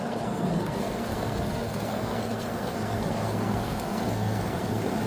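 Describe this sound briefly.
Steady hiss of falling rain.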